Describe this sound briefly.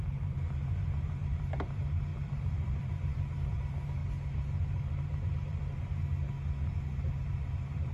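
Steady low machine hum from the running laser-engraving setup.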